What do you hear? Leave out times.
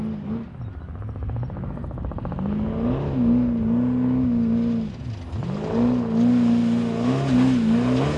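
Unlimited Trophy Truck engine running hard at high, steady revs at race speed, heard on board, with a few brief dips in pitch as the throttle eases.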